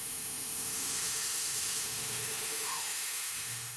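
Steady hiss of coolant spraying at an end mill as a CNC mill takes a finishing contour cut in 304 stainless steel, with faint steady tones from the cut underneath. The sound fades out just before the end.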